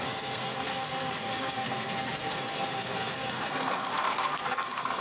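Drill press running, its twist bit drilling into a 1-inch metal bar held in a drill press vise: a steady motor hum with a fast, even ticking, and a louder, higher tone comes in about three and a half seconds in as the bit cuts.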